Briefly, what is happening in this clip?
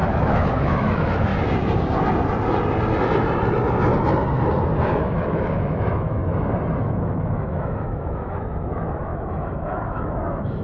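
Engine noise of an aircraft passing overhead.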